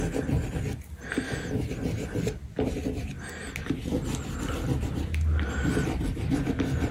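Wax crayon scratching across textured watercolour paper in repeated short strokes, faint.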